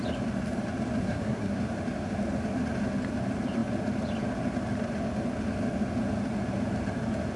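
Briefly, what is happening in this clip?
A steady, even mechanical drone, like a motor or engine running.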